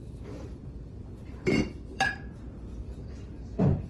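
Ceramic and glassware knocking against each other and against a table as pieces are handled and set down. Two sharp ringing clinks about half a second apart near the middle, then a duller knock near the end.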